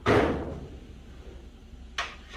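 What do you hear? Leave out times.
About six irregular knocks and thumps of wood on wood as a 2x8 board is worked into position against the wall framing.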